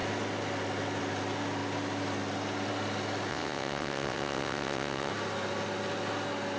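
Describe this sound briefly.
SAME Titan 190 tractor's six-cylinder diesel engine running steadily under load, pulling a two-furrow plough through the ground.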